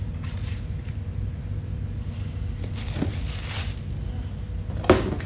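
Rustling of artificial silk leaves and grapevine as leaf stems are pushed into a grapevine wreath, over a steady low rumble and faint hum. A single sharp knock about five seconds in.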